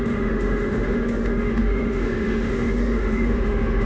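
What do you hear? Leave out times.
Honda motorcycle engine idling steadily, heard from the bike itself.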